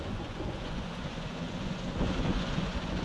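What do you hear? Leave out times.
Concrete mixer truck running with its engine at a steady hum while the drum turns, and wet concrete rushing down the discharge chute into a tremie hopper. The rushing swells a few times as the flow surges.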